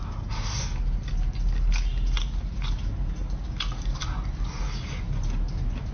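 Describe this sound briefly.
Close-miked chewing and wet mouth sounds of a person eating soft fish and rice, with many small clicks and smacks throughout.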